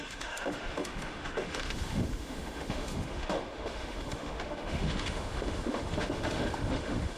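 Mountain bike riding noise on a dirt singletrack trail: tyres rolling over dirt and the bike rattling over bumps, with many sharp clicks and knocks. Wind rumble on the camera microphone underneath.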